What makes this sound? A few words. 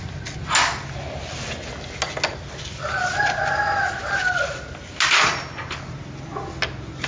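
rooster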